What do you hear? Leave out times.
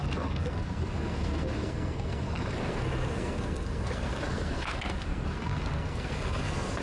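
Sea water washing and lapping against shore rocks, with wind on the microphone.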